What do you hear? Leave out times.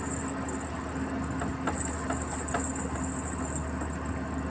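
Truck driving on a paved road: a steady low engine and road rumble, with a high, pulsing insect buzz over it.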